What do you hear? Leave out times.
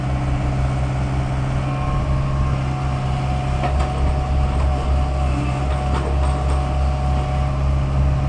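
Daewoo 75V compact excavator's diesel engine running steadily under load as the arm and bucket dig soil, a continuous low drone with a few higher steady tones above it.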